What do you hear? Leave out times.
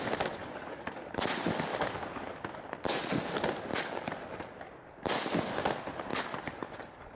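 Weco Aquila 16-shot fireworks battery firing.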